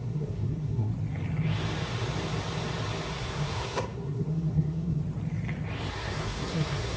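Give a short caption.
E-cigarette with a dragon nano coil being drawn on.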